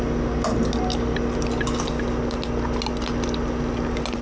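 Close-miked chewing of a tanghulu, sugar-coated fruit on a skewer: the hard, glassy sugar shell cracks and crunches between the teeth in sharp, irregular snaps, mixed with the wet squish of the fruit inside. The sugar coating has set so hard that it feels like it could break a tooth.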